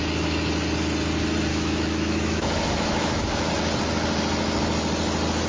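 A ship's engine running steadily: an even, low hum with no change in speed. Its tone shifts slightly about two seconds in.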